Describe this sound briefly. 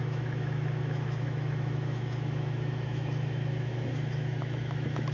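A steady low mechanical hum with hiss, running unchanged, with a few faint clicks.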